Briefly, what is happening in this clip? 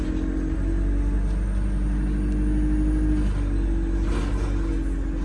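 Cabin noise inside a moving Metroline single-deck bus (DEL1973, an Alexander Dennis Enviro200): a steady low engine drone whose note shifts in pitch a few times as the bus changes speed.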